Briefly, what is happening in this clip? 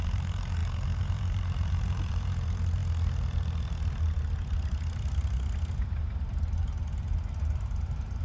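Farm tractor engine running steadily at idle, a low rumble that holds even with no rise or fall in speed.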